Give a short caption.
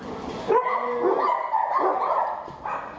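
Dogs barking and whining.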